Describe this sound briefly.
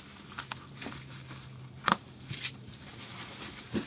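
Plastic courier packaging and bubble wrap being handled and pulled apart: crinkling, rustling and tearing, with many sharp clicks and crackles.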